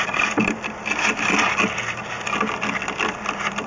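Handling noise from a drain inspection camera rig: irregular knocks and scrapes over a faint hiss, with a low steady hum coming in near the end.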